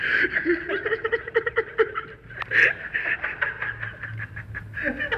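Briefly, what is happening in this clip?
People laughing in quick, repeated bursts of giggling.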